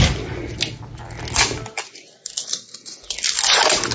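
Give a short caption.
Plastic wrapping on a toy surprise ball being picked at and pulled off by hand.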